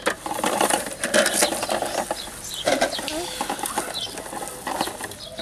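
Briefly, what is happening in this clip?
Hard plastic toy trucks being handled on grass: irregular knocks and clatters of plastic, with rustling between them.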